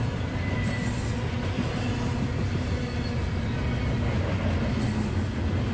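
Double-stack intermodal freight train's container well cars rolling past: a loud, steady rumble of steel wheels on rail.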